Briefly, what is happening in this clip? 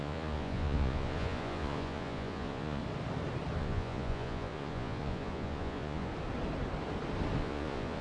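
Muddy canal water rushing through rapids and over a low weir.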